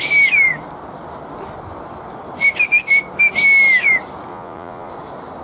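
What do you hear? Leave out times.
A person whistling to call dogs in.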